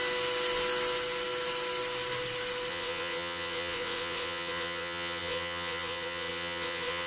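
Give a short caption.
CNC milling machine's high-speed spindle running while a small end mill cuts a metal mold block under flood coolant: a steady whine of several held tones over a hiss.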